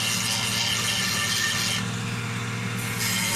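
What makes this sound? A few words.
rotary tool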